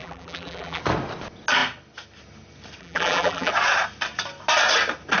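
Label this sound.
dishes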